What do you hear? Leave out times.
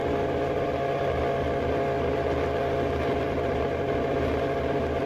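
Suzuki GSX-R1000 sport bike's inline-four engine running under way at steady, slowly climbing revs.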